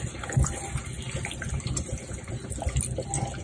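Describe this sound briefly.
Silicone spatula stirring a pan of melted butter sauce with garlic, spices and fresh parsley.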